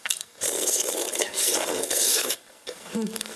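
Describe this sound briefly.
Close-miked eating sounds: a metal spoon and fork scraping and clicking against a glass bowl of rice-vermicelli soup, with slurping and chewing.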